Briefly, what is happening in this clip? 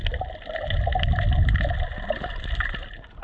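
Water sloshing and gurgling, heard muffled through a camera dipping through the surface and held underwater while snorkeling.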